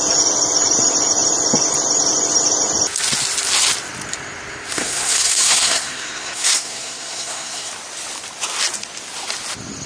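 A steady high whine over a low hum, which cuts off suddenly about three seconds in. Then several short swishes of nylon parachute canopy and lines being pulled and gathered by hand.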